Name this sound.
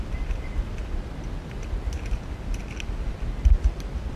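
twigs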